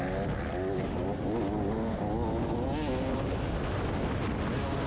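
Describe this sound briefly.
85cc motocross dirt bike engines revving hard, their pitch rising and falling over and over, with more than one bike heard at times.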